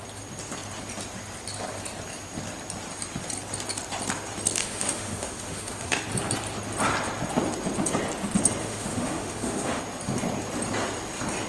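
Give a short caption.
Hoofbeats of a horse walking on soft dirt arena footing.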